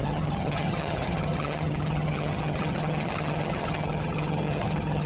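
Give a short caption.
Motorcycle engine running steadily on a dirt road.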